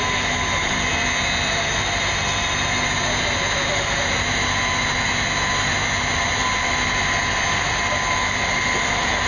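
Steady drone of a crane's engine running under load, with a constant whine held at one pitch throughout.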